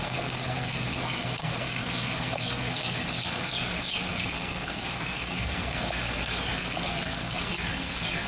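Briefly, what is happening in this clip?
Small garden fountain trickling: water pours from a pump-shaped spout and splashes down through a barrel basin.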